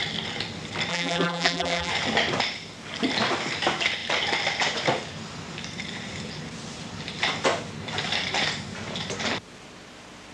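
Nunchaku chain rattling and clinking in quick, irregular clusters as the weapon is swung through fast strikes. The rattle cuts off abruptly about nine and a half seconds in, leaving a steady hiss.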